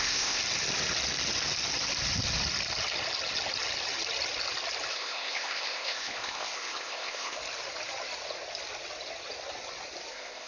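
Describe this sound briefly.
Shallow stream water trickling over rocks, a steady hiss of running water.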